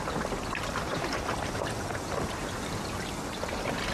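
Laundry being washed by hand in a plastic basin of water: faint splashing and sloshing as cloth is scrubbed and squeezed, with the small splashes coming thicker near the end.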